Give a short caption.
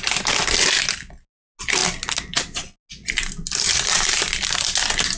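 Football card pack wrappers crinkling and tearing open, and the cards being handled and slid against each other, in stretches broken by a few short silences.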